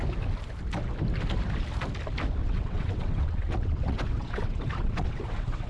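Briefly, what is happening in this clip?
Water splashing and sloshing around a paddled outrigger canoe, with frequent sharp splashes from the paddles and hull, over a steady rumble of wind on the microphone.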